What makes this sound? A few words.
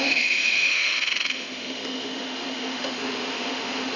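drill press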